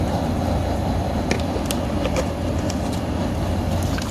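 Propane burner under a large boiling pot, running with a steady low roar, with a few faint ticks about a third of the way in.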